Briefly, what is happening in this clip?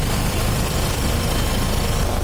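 Helicopter rotor and engine drone heard from on board, a steady, loud, low rumble with an even rushing noise over it.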